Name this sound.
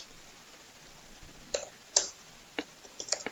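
keyboard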